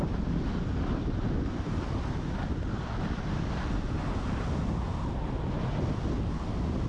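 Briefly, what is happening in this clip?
Steady wind buffeting a GoPro HERO11's microphone while skiing downhill: a dense, unbroken rumble with hiss above it.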